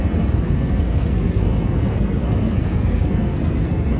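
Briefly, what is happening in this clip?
Steady loud rumble of jet airliner cabin noise, deep and even throughout.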